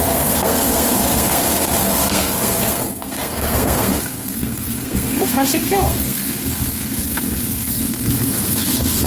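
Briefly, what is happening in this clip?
Kitchen tap running into a stainless steel sink while cherry tomatoes are rinsed in their clear plastic clamshell under the stream, the water splashing off the box and fruit. A few sharp clicks and knocks from the plastic container being handled.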